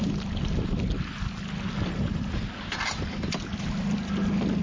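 Yamaha 40 outboard motor running steadily at trolling speed as a low hum, with wind rumbling on the microphone. There are two short sharp knocks about three seconds in.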